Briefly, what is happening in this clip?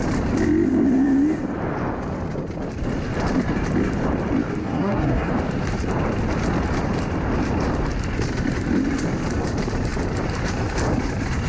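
Husqvarna enduro dirt bike's engine running on a rocky trail.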